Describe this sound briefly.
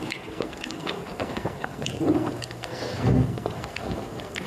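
A person eating rice and fish curry by hand.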